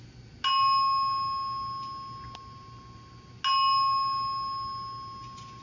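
Simplex 4100U voice fire alarm system sounding a bell-like chime twice through a wall-mounted fire alarm speaker, two strikes about three seconds apart, each ringing down slowly. It is the attention chime ahead of a voice announcement.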